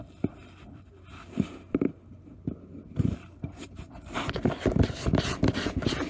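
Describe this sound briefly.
A cat clawing and scrabbling at a cardboard box.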